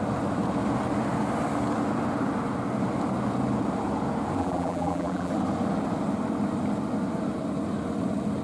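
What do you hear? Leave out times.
Fire engine's diesel engine running as it pulls out.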